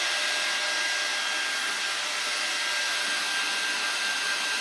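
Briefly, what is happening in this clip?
Hand-held hair dryer blowing steadily: a constant rush of air with a faint high whine, swelling a little as it is moved about near the hair.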